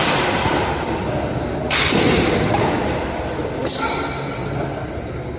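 Badminton rally: about four sharp racket smacks on the shuttlecock roughly a second apart, the last about three and a half seconds in, with shoes squeaking on the court floor, echoing in a sports hall.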